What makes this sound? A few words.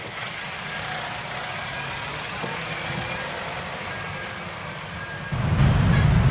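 car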